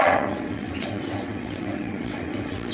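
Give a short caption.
MIG welding arc on steel, tack-welding stair brackets to a square steel tube.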